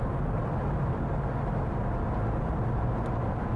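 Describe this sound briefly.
Steady road and engine noise of a moving car heard from inside the cabin, a continuous low hum and rumble.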